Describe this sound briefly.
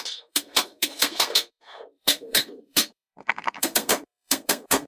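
Small magnetic building blocks clicking as they snap onto one another, in quick irregular runs of sharp clicks with brief pauses. Faint shuffling of blocks being handled can be heard between the clicks.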